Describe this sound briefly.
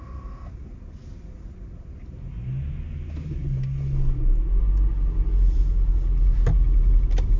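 Car driving.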